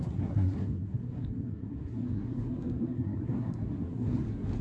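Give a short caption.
Inside a moving Ford Transit minibus: steady low engine and road rumble.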